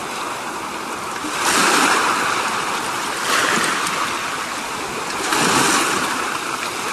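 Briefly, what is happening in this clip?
Small sea waves washing onto the shore.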